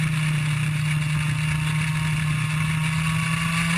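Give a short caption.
IAME Leopard 125cc two-stroke kart engine running at high revs at speed.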